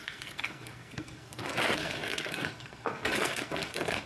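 Frozen food handled at a freezer: small clicks as frozen cubes are pushed out of a silicone ice-cube tray, then two louder bursts of crackling plastic rustle as bagged frozen food is moved about in the freezer drawer.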